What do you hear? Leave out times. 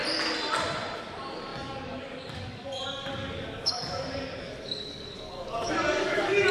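Basketball game on a hardwood gym floor: sneakers squeak in many short, high-pitched chirps, the ball bounces, and players shout to each other, all echoing in the large hall.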